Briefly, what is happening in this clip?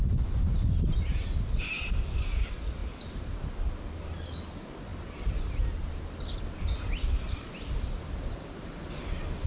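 Wild birds chirping and calling, short high notes and a few quick falling calls, over a low outdoor rumble of wind.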